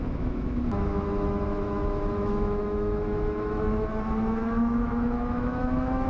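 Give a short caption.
Kawasaki ZX6R's inline-four engine through an Austin Racing GP1R aftermarket exhaust, pulling under throttle at speed.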